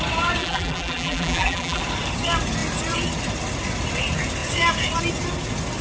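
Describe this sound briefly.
A large vehicle's engine idling with a steady low rumble.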